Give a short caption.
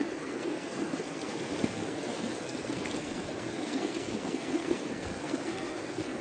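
River rapids rushing steadily over and between boulders, a continuous even roar of fast water.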